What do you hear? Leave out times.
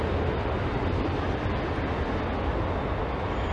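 Boeing 747-400's four jet engines running as the jumbo rolls away along the runway: a steady rush of jet noise with a deep rumble underneath, slowly fading.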